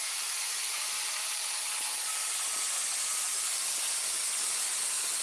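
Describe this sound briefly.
A corded angle grinder and a small right-angle die grinder grinding the steel rails of an equipment rack at once: a steady, continuous high grinding hiss.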